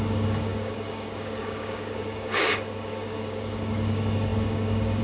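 Low, steady mains hum from the bench test equipment, with one short breathy sniff about two and a half seconds in.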